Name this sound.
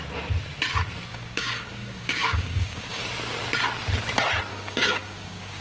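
stirring wok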